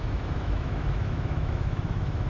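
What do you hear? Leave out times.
Road traffic on a busy city highway, heard from a moving vehicle: a steady rumble of engines and tyres. A few brief high-pitched tones sound over it.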